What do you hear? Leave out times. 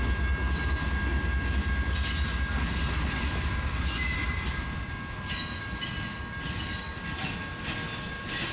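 Freight cars of a slow CN train rolling past, wheels clacking over the rail joints and diamond crossing, with a thin steady wheel squeal.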